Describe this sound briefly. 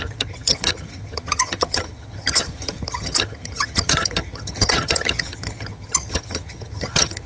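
Ratchet on a spark plug socket and extension clicking irregularly while a spark plug is backed out of its well, with metal-on-metal taps and rattles.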